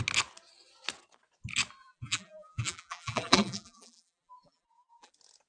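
Handheld adhesive tape runner drawn along paper strips in about six short strokes, the last one about three and a half seconds in.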